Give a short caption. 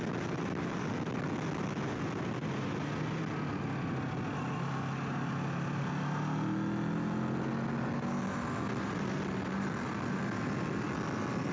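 Kawasaki Ninja 650's parallel-twin engine running under way.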